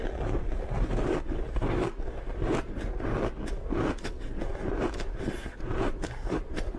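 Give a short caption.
Bar ice dusted with matcha powder being bitten and chewed: a continuous run of hard, sharp crunches and cracks, one after another.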